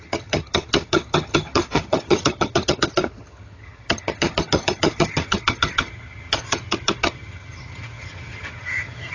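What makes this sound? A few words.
wood carving chisel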